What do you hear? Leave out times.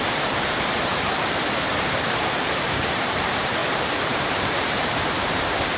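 Tall waterfall: a steady, even rush of falling water.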